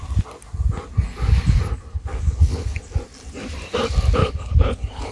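Golden retriever panting while walking, over repeated low thumps.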